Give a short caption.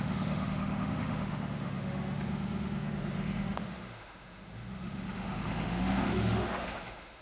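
2007 Dodge Ram 1500's 5.7-litre Hemi V8 working at low revs as the truck crawls over a rocky dirt trail.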